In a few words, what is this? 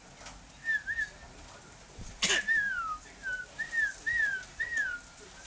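whistling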